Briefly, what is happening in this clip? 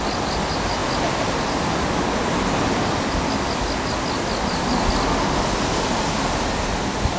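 Demolition excavator working at a distance, its engine running as a steady noisy rumble, with a couple of faint sharp knocks.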